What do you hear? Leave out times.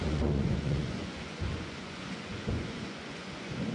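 Thunderstorm: steady rain hiss with low thunder rumbles that swell and fade several times.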